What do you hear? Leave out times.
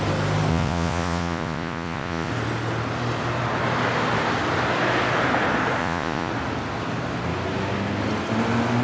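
Street traffic.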